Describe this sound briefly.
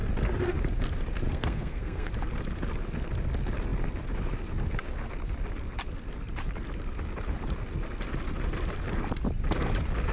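Mountain bike descending a rough bike-park trail: tyres rolling over dirt and rocks, with frequent knocks and rattles from the bike, under heavy wind rumble on the microphone.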